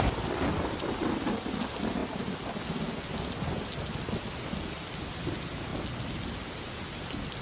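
Heavy rain falling steadily in a thunderstorm. A low rumble is loudest at the start and fades over the next few seconds.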